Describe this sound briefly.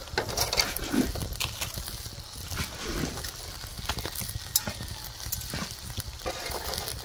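Long metal tongs poking and raking a tray of glowing charcoal with foil-wrapped fish buried in the coals: scattered clicks and scrapes of metal on coals and foil, with faint crackling.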